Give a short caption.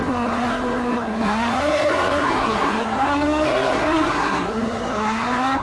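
A drift car's engine heard from inside the cabin, revving hard with the revs swinging up and down constantly, over tyre squeal.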